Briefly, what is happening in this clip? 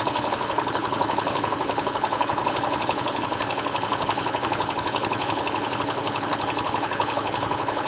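Singer Modern Quilter electric sewing machine running at a steady speed, stitching around the edge through fabric and thick layers of batting.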